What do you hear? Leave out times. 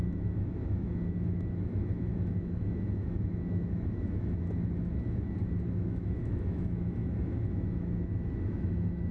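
Airbus A330-200's twin turbofan engines at climb thrust heard inside the cabin.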